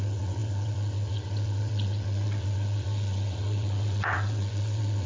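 Water poured from a plastic bottle trickling and dripping over a Geberit fill valve in a ceramic washbasin, rinsing off hard-water salt scale that was keeping the valve from shutting. A steady low hum runs underneath, and a single sharp knock comes about four seconds in.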